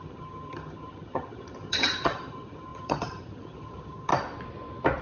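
Metal pastry cutter clinking against a glass mixing bowl while cutting cold butter into flour: about six irregular knocks, roughly one a second, the loudest about two seconds in with a short glassy ring.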